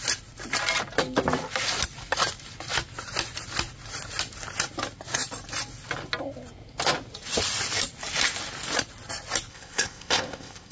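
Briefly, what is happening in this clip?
Hand-tool work.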